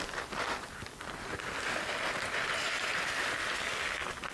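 Crushed corn tortilla chips pouring from a plastic zip-top bag into a glass measuring cup: a steady pattering rustle of chip pieces, with a few sharp clicks near the start and again near the end.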